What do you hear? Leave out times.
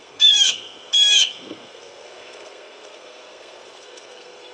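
Blue jay calling.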